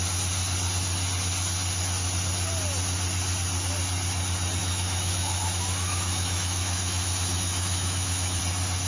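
A trailer-mounted 350 PSI diesel air compressor running steadily: a low engine drone with a fast, even pulse.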